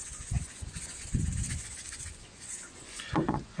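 Food being handled on a wooden cutting board: dull low thuds and rubbing, then a sharp knock about three and a half seconds in.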